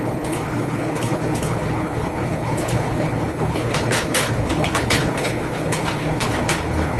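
Irregular clicks from a computer keyboard and mouse, sparse at first and coming more often from about four seconds in, over a low steady hum.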